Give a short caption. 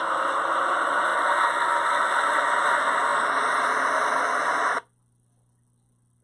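Race-start video played through laptop speakers: a loud, distorted rush of noise from the pack of NASCAR stock cars at full throttle after the green flag.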